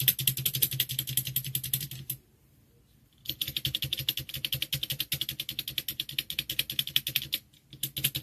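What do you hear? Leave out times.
Typing on a mechanical keyboard: fast runs of key clicks over a faint steady hum.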